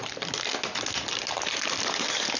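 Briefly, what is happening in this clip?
Plastic and foil ice cream wrappers crinkling as they are handled and peeled open by hand, a dense run of fast crackles.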